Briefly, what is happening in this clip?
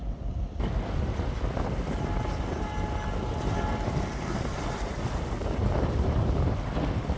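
Wind buffeting the microphone, a heavy, gusty low rumble.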